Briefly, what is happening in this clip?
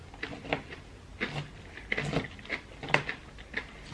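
Close-up chewing and biting of a mouthful of crunchy salad.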